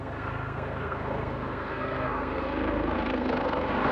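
Westland Lynx helicopter flying past, its main rotor chopping steadily over the hum of its twin turboshaft engines, growing gradually louder.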